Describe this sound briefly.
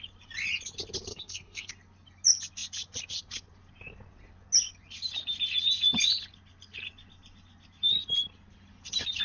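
Cockatiels and budgerigars in a nest box, chicks and adults, chirping and calling in many short, high notes that come in clusters with brief gaps.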